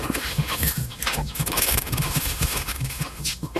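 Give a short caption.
Close, irregular clicking and scratching of fingers handling tiny plastic and metal parts of a 1:64 die-cast toy car, as wheels and axles are fitted.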